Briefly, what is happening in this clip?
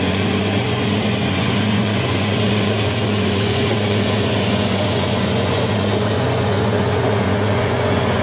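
Caterpillar D6R bulldozer's diesel engine running steadily while the dozer pushes soil.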